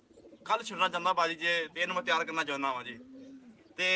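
Domestic pigeons cooing in the loft, low rising-and-falling calls mixed in with a man's voice.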